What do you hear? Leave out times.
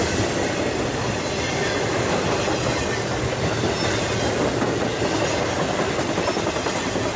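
Cars of an intermodal freight train rolling past close by: a steady rumble of steel wheels on the rails with repeated clickety-clack as the wheels cross the rail joints.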